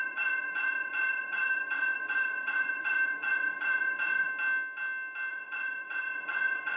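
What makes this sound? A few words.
crossing bell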